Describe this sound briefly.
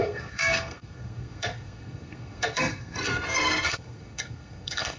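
Metal spatula and tongs clinking and scraping against a cast-iron skillet as breaded chicken breasts are shifted in a pan sauce and lifted out.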